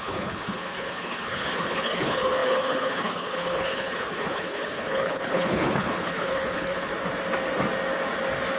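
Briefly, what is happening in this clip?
Kobelco hydraulic excavator working as it digs: a steady engine drone with a held tone over it, and a few brief knocks now and then.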